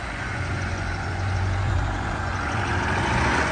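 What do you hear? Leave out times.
Engine of a Mahindra off-road jeep working at low speed as it crawls over a steep, muddy dirt slope.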